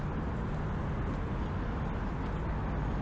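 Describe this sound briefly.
Steady outdoor city ambience dominated by a continuous hum of road traffic, even in level throughout.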